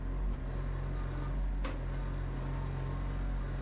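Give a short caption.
John Deere 35G mini excavator's diesel engine running under hydraulic load as the machine swings its boom, the engine note shifting a few times with the work.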